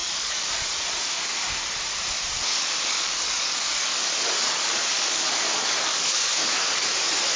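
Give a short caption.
High-pressure car-wash lance spraying water onto a camper van's body with a loud, steady hiss.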